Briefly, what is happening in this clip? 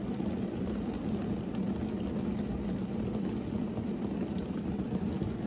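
Steady rain falling on a car's windshield and roof, heard from inside the car: a constant low rumble with faint scattered drop taps.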